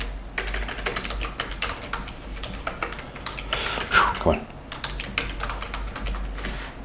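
Typing on a computer keyboard: a run of quick keystroke clicks with short pauses, while code is being edited.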